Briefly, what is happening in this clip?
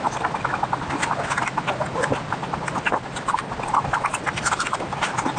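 Close-miked ASMR eating of Bengali sweets such as boondi and jalebi, played back at high speed: a rapid, unbroken run of wet chewing smacks and clicks.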